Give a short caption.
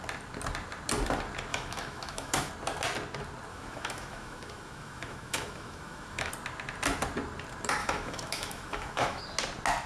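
Plastic keyboard bezel strip of a Toshiba Satellite laptop being pressed down into place: an irregular series of sharp plastic clicks and snaps as its clips catch along the strip.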